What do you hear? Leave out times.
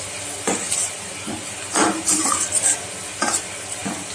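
Chopped onions sizzling in hot oil in a stainless steel kadhai, while a perforated metal spatula scrapes and clinks against the pan in irregular strokes as they are stirred.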